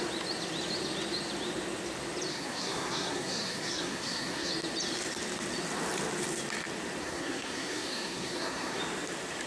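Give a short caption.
A dog rolling and rubbing itself in snow.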